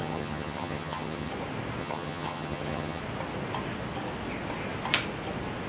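Homemade low-temperature-difference Stirling engine built from tin-can lids, running slowly on the cold of frozen peas. Its mechanism gives a faint, regular tick about every two-thirds of a second, with one sharper click about five seconds in.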